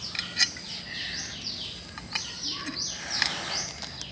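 Small birds chirping in a quick run of short falling chirps, with a few faint clicks as crayfish shells are peeled by hand.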